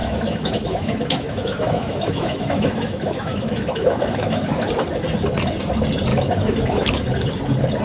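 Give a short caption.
Wet chewing and lip-smacking of a person eating rice and fish curry by hand, a steady run of small moist clicks and squelches.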